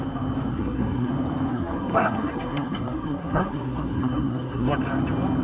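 Car engine and road noise heard from inside the cabin while driving, a steady low drone throughout, with a few faint snatches of talk.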